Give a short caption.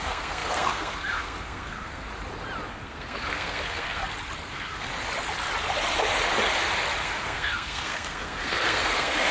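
Ocean surf: waves washing onto a beach.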